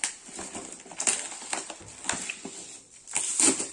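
Shiny red metallic gift wrap being torn open and crumpled by hand: a run of irregular crackling rips, the loudest a little after two and a half seconds in.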